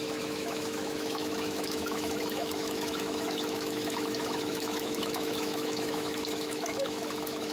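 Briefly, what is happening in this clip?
Water trickling and pouring steadily into a fish-spa tank, the sound of the tank's water circulation, with a steady hum running under it.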